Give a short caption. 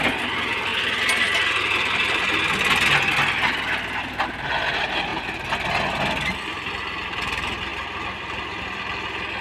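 Sonalika diesel tractor engine running steadily as it pulls a seed drill through tilled soil.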